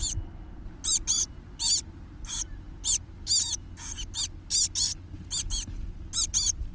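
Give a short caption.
Nestling songbirds begging inside a nest box.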